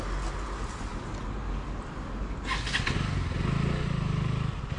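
Motorcycle engine running, getting louder from about three seconds in, with a brief rattle of clicks just before.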